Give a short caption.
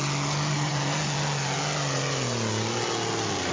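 Loud pulling-vehicle engine held at high revs under load, its note wavering slightly.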